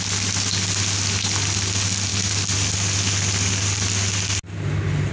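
Lauki and chana dal kebabs deep-frying in hot oil: a steady sizzle with scattered small crackles, cut off suddenly near the end.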